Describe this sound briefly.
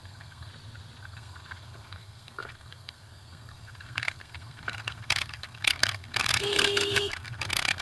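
Maruti Suzuki Vitara Brezza driving slowly over a rough gravel and rock road: a steady low engine and tyre rumble with frequent knocks and rattles.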